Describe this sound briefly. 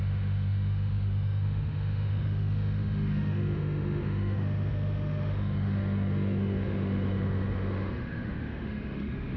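Yamaha Grizzly ATV's single-cylinder engine running hard at speed, steady and loud.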